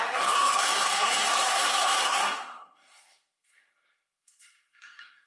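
Hand-held electric drill, fitted with a socket as a makeshift starter, cranking over an old rusty engine that has little compression and oil in its cylinders; it runs with a steady whine for about two and a half seconds, then stops. A few faint knocks follow.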